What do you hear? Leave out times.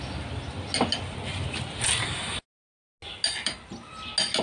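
A utensil clinking irregularly against a ceramic bowl while beating eggs with leaves.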